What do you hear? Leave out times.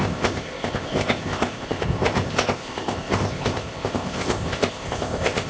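JR Freight EF210 'Momotaro' electric locomotive and its long train of container wagons passing: the wheels clatter over the rail joints in a dense, fast run of clicks.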